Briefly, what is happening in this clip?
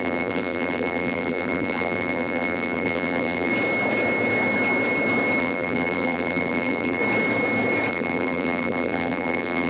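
Fish-tank water circulation: a steady rush of pumped water running into the tanks, with a constant thin high whine over it.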